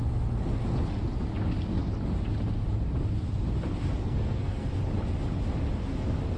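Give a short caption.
Bass boat running across open water.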